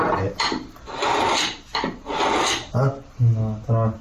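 A hand-held blade scraping against the wall or stone edge in several strokes, each lasting under a second. A short murmur of voice comes near the end.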